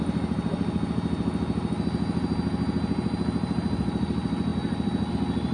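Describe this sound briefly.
A steady low mechanical hum, like an idling engine, runs unbroken with no speech while a crowd stands in a silent tribute.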